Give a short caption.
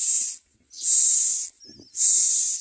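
Common myna nestlings begging.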